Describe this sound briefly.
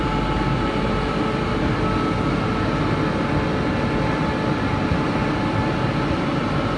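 Electric locomotive of a push-pull Tze-Chiang express moving slowly past over the rumble of its wheels on the rails.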